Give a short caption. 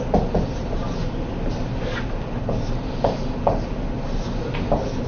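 Dry-erase marker squeaking across a whiteboard in a series of short strokes as words are written, over a steady low hum.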